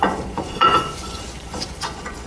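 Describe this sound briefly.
Irregular metallic clinks, taps and scrapes of bolts and the steel caliper housing being handled and started by hand on a brake rotor, some clinks ringing briefly.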